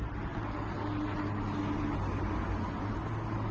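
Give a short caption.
McLaren 570S twin-turbo V8 with a catless straight-pipe exhaust, running at steady low revs.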